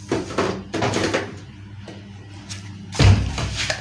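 Kitchen handling noises: a few soft knocks and rustles, then one heavy thump about three seconds in.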